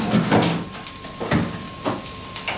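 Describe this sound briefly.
Kitchen handling noises: a run of knocks and clatters as things are moved about and a fridge or cupboard door is worked.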